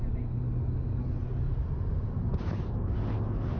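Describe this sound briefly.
Steady low rumble of road and engine noise inside the cabin of a moving Toyota car.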